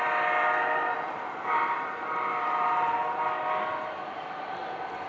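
Horn of an O-gauge Chicago and North Western model diesel locomotive sounding. One blast fades out about a second in, and a second blast of about two seconds follows. After it comes steady background noise.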